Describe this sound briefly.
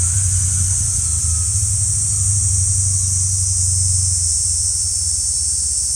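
A chorus of summer insects shrilling steadily without a break.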